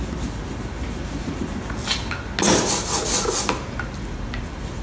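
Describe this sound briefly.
Rubber brayer rolling black relief-printing ink: a quiet rubbing as it passes over the lino plate.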